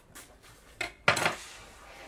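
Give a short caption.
Metal clinking and scraping of tandoor meat hooks as a roasted lamb leg is lifted out and pulled off its hook onto a board.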